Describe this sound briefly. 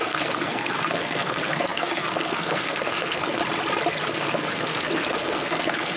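Shallow stream trickling and splashing steadily over stones and down a small rocky step.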